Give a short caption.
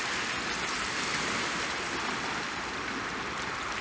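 Steady, even rushing noise of rain and wind, with no single sound standing out.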